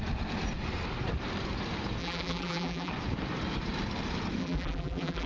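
1967 Ford Custom's 427 big-block V8 running steadily as the car rolls slowly past at low speed.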